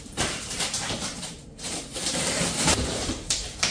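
Large cardboard shipping box being opened by hand: the top flaps are pulled and folded back, with irregular cardboard rustling and a few short knocks.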